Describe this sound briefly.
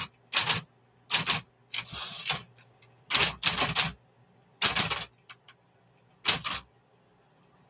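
1960s Smith Corona Coronet Electric typewriter being typed on.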